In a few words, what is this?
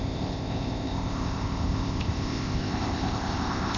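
motorcycle engine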